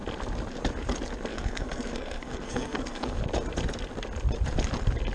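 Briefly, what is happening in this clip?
Pivot Mach 429 Trail mountain bike riding down a rocky gravel trail: tyres crunching and rolling over loose stones, with frequent quick rattling knocks from the bike as it hits rocks.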